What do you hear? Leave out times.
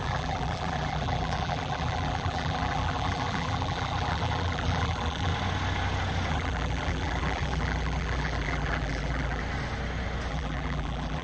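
Kenworth W990's Cummins X15 diesel engine idling steadily.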